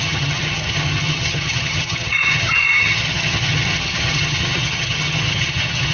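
Pork, shrimp paste and vegetables frying in a stainless-steel pan with a steady sizzle. About two seconds in, a sharp ringing metallic clink.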